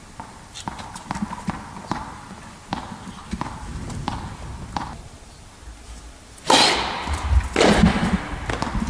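Tennis ball and racket sounds in an indoor hall: sharp strikes and bounces about half a second to a second apart, with footsteps, echoing faintly. About six seconds in, a sudden loud burst of cheering and shouting breaks out and runs on.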